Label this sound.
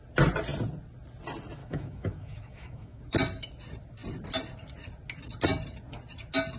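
whisk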